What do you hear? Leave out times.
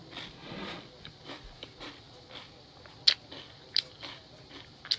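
Close-up chewing of a mouthful of crunchy cereal in milk.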